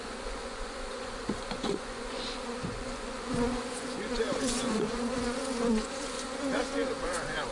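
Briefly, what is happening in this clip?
Honeybees buzzing in a steady drone around an opened hive.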